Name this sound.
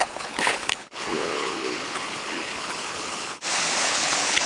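creek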